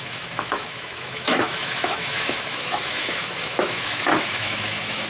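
A wooden spatula stirring thick brain-curry masala in a frying pan on the heat: a steady sizzle, broken by several short knocks and scrapes of the spatula against the pan, the sharpest about a second in.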